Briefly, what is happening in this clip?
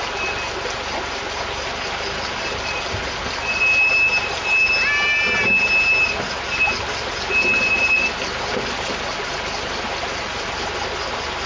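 Land Rover Defender 110 crawling slowly down rocky stone steps, its engine running low under a steady background, with occasional knocks and clunks from the tyres and suspension dropping over the rock. A few short, high squeals recur along the way.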